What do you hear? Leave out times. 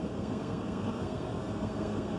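MBTA Green Line Type 7 light-rail car running, heard from inside the passenger cabin: a steady rumble and rush of the car in motion.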